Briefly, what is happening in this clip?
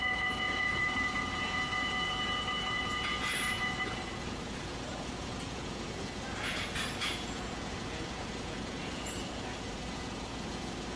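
Dutch level-crossing warning bells ringing steadily, the signal that the barriers are closing for an approaching train.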